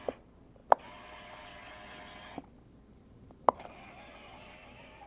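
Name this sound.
RC toy motor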